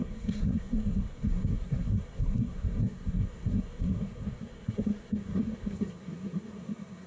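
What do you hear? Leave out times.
Hand-turned small screwdriver taking screws out of a cover on an RC rock crawler chassis, with a low, irregular rumbling from hands and arms working right against the microphone and a scatter of small clicks.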